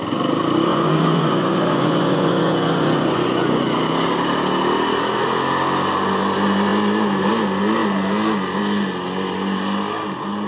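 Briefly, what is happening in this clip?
A Formula Student race car's engine revving up and down over and over as the car weaves through a cone course, its pitch rising and falling with each turn.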